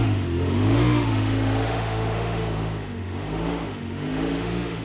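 Side-by-side UTV engine revving hard, its pitch rising and falling over and over as the throttle is worked, loudest at the start and easing off somewhat toward the end.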